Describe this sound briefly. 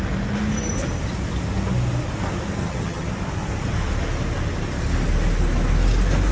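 Road traffic.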